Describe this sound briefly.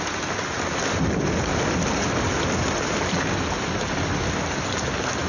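Rain falling steadily.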